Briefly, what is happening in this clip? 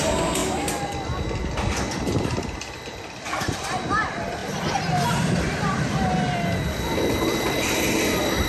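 Vekoma steel roller coaster train running along its track, a continuous rumble, with people's voices mixed in.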